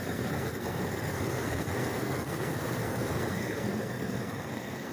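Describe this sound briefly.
Muddy rainwater runoff rushing and splashing over a small drop in a grassy ditch.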